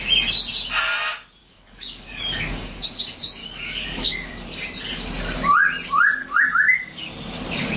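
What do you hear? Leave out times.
Several small caged songbirds chirping and calling, with many short high chirps, a few louder calls, and a quick run of about four rising notes late on.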